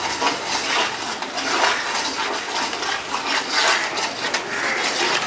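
Metal utensils scraping and clattering against a large cooking pot, over a steady noisy hiss.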